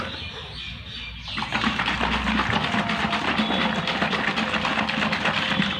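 A bottle holding yeast, sugar and lukewarm water being shaken hard and fast to mix the yeast and sugar. The shaking starts about one and a half seconds in and stops shortly before the end.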